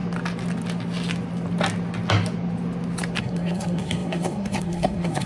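Tarot cards being handled and shuffled by hand: a run of light irregular clicks and flicks, with one sharper snap about two seconds in, over a steady low hum.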